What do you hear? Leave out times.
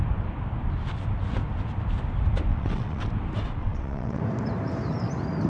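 Wind rumbling on the microphone, with a series of sharp clacks as two short wooden fighting sticks are swung and struck in a martial-arts form.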